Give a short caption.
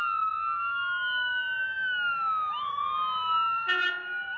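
Ambulance sirens wailing in overlapping slow rising and falling sweeps as the ambulance approaches.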